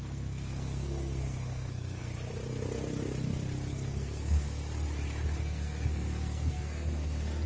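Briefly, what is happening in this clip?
Polaris side-by-side utility vehicle's engine running steadily at low trail speed, with two brief knocks as it goes over bumps.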